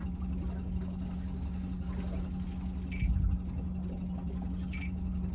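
Boat motor running steadily at trolling speed, a low even hum, with a single low thump about three seconds in and faint light ticks now and then.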